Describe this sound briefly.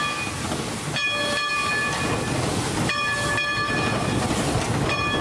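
Climax geared steam locomotive running under way, heard from inside the cab.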